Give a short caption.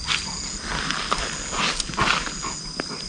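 Insects chirping in a steady high trill.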